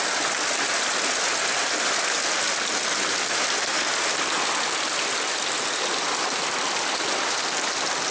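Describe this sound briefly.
Fast river current rushing over rocks as whitewater, a steady close hiss and splash of moving water.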